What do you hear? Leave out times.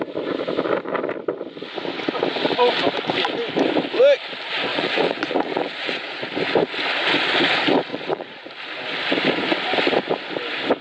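Wind buffeting the microphone over the rush of a boat's bow wave breaking along the hull.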